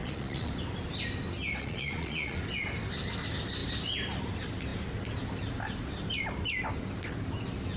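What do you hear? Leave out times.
High chirping trills from the small animals at a feeding spot, Indian palm squirrels and babblers: short runs of quick, evenly spaced notes repeated in bursts.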